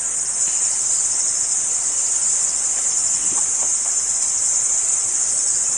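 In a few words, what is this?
insects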